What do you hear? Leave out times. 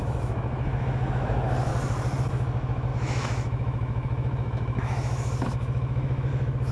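Kawasaki Z650RS parallel-twin engine idling steadily while the bike stands still.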